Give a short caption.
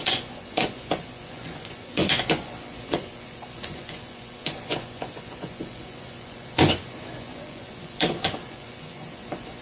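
Small screwdriver working the cylinder-head screws of a Stuart Sirius model steam engine: scattered light metallic clicks and taps at an irregular pace, a few sharper than the rest.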